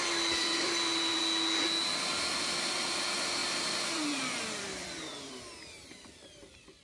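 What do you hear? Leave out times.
Electric air blower running with its hose pushed into the engine's oil filter mount, blowing the remaining oil out of the engine after draining.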